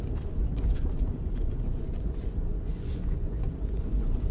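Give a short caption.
Car driving along a rutted dirt track: a steady low rumble of engine and tyres with many small knocks and rattles from the rough ground.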